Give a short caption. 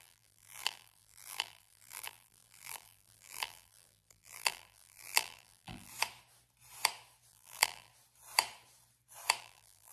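Paring knife slicing a peeled apple thinly on a bamboo cutting board.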